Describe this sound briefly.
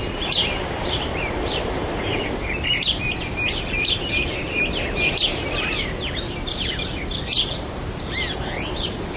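Birds singing in a dawn chorus, with many quick chirps and trills overlapping throughout.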